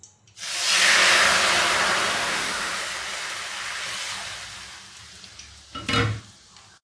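Hot milk poured into a hot kadhai just drained of frying ghee, sizzling loudly the moment it hits the pan and dying down over several seconds as the milk settles and bubbles at the edges. A short knock about five and a half seconds in.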